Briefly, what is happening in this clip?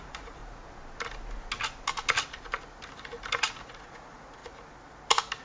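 Typing on a freshly assembled Tex Yoda II mechanical keyboard with Cherry MX switches, testing that the build works: irregular runs of keystroke clicks with short pauses between them.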